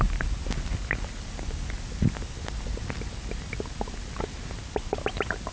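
A girl's upset stomach growling and gurgling: a low rumble with scattered small pops and squelches, a longer gurgle a little past two seconds in, and a quick run of pops about five seconds in.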